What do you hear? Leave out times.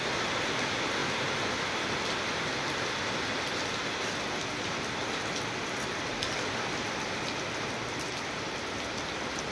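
Steady rain falling: a continuous hiss with many small drop ticks, growing slightly softer as it goes on.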